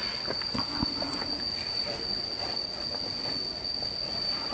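Insects droning in the forest: one steady, unbroken high-pitched buzz. A few faint knocks come about a second in.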